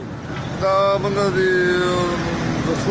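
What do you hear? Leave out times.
Roadside traffic noise, a steady low rumble of vehicles, with people's voices.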